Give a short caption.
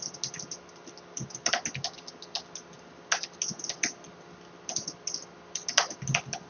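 Computer keyboard typing: scattered, irregular keystrokes in short runs with brief pauses, fairly quiet.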